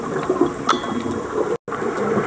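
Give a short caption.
Scuba regulator exhaust bubbles gurgling and rushing past an underwater camera.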